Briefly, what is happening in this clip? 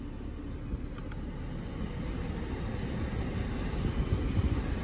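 Audi A6 C7 cabin with the engine running and the air conditioning blowing.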